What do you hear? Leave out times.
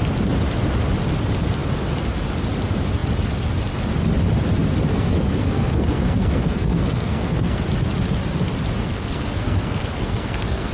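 Steady rain with rolling thunder.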